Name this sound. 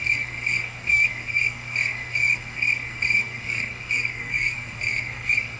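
cricket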